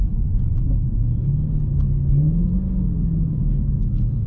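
Dodge Hellcat's supercharged 6.2-litre V8 heard from inside the cabin, droning at cruise, then rising in revs as it picks up speed about one and a half seconds in before easing back off near the end.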